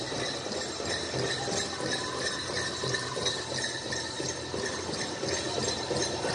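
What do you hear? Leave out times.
Powwow drum group playing for the couples dance: a big drum beaten in a steady beat under the singers' voices, with jingling mixed in.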